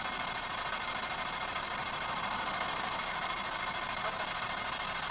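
Radio static: a steady, even hiss from a radio used as a ghost box, with no voice coming through.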